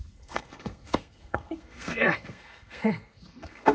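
A man's short wordless vocal sounds, several brief falling-pitched grunts of effort, with a few sharp knocks, as he works to lift a heavy horse's leg that it doesn't want to move.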